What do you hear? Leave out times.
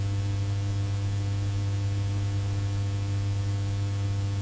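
Steady low electrical hum with hiss and many faint higher tones over it, never changing.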